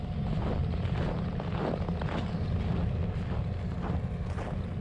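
Tyre and wind noise inside a Hyundai Ioniq Electric driving at highway speed, with no engine sound: a steady low rumble with irregular small knocks.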